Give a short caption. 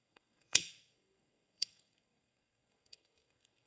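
Matches struck against a matchbox.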